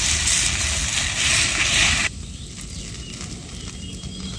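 Chakuli batter sizzling on a hot iron tawa, a steady hiss that cuts off abruptly a little over two seconds in, leaving only faint background.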